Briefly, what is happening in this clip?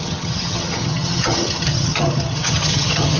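Steak and vegetable kebabs sizzling on a hot gas grill, with several sharp metallic clinks as the flat stainless steel skewers are turned in a steel kebab rack.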